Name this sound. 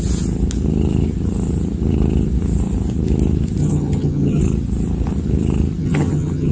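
cat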